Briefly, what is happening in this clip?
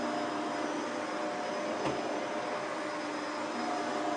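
Shark Anti Hair Wrap upright vacuum cleaner running on carpet, its motor pitch wavering slightly as it is pushed back and forth.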